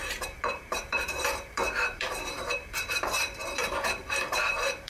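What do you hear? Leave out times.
Wooden spatula scraping and tapping around a ceramic-coated frying pan as butter is spread and melted over the burner, with some sizzling.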